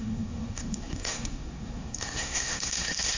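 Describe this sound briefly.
Plastic shrink wrap on a CD case being slit with a pocket knife and torn off, crinkling.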